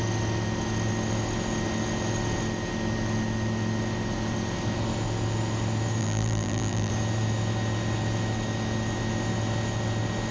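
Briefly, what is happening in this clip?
Aeroprakt A22-LS Foxbat's Rotax 912 flat-four engine and propeller droning steadily at takeoff power through lift-off and the climb, a strong low hum with rushing air over it.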